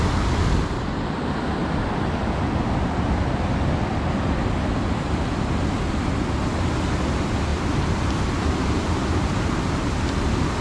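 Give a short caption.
River rapids rushing steadily over rocks, a continuous even noise.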